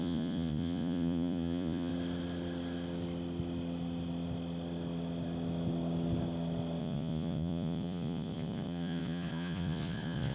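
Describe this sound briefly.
Steady hum of a distant engine running, holding a stack of even low tones with no change in speed.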